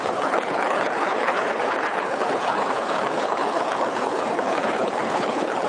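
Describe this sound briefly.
Steady roar of fast-moving, churning river water from a flood surge, unbroken and even in level.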